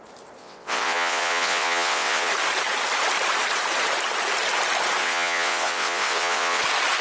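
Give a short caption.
Small mountain stream splashing down a cascade over rock slabs.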